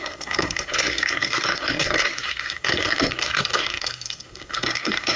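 A metal spoon stirring iced coffee in a ribbed glass, clinking rapidly against the ice cubes and the glass. There is a short pause about three-quarters through, then the stirring resumes briefly.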